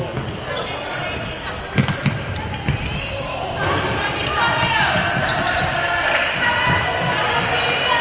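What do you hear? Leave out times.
Women futsal players calling out to each other on court in a large sports hall.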